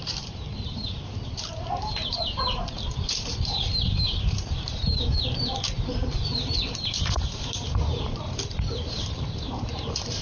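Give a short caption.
Rattan strands rustling and clicking as a basket is woven by hand, with a few sharp snaps or taps.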